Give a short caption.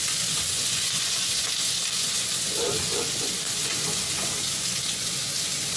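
Pieces of pork cartilage sizzling steadily as they are seared brown in a frying pan, with occasional light clicks of chopsticks against the pan as the pieces are turned.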